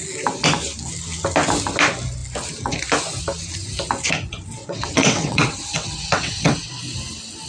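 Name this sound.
wooden spoon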